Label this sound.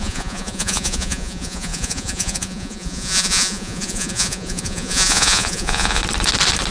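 insect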